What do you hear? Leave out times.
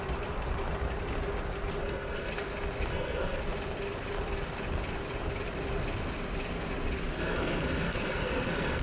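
Steady wind and road rumble from a moving bicycle.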